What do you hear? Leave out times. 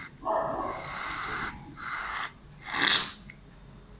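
Aerosol can of shaving foam hissing in several short spurts as foam is sprayed out.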